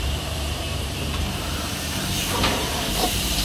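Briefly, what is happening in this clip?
Self-service car wash jet.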